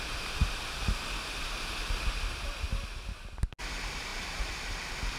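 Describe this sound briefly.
Mountain river rushing over granite boulders and small waterfalls, a steady even rush of water.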